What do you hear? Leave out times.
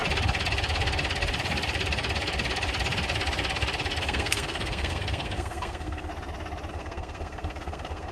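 Tractor engine idling steadily.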